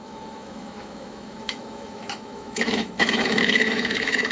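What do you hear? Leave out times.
Wood lathe spinning a wooden blank while a hand-held turning gouge cuts it, roughing it round: a steady rasping hiss of wood being cut, broken by several short gaps.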